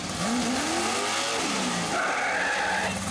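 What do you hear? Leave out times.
Motorized hose cart's racing engine revving hard, its pitch swinging up and down several times.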